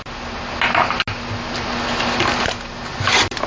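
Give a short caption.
Scattered light clicks and taps of a hand wrench working the two bar nuts on a Husqvarna 254 chainsaw's side cover, loosening them to take the bar and chain off.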